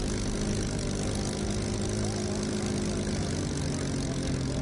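Supermarine Spitfire Mk IX's Rolls-Royce Merlin V12 engine running steadily at low power on the ground, propeller turning.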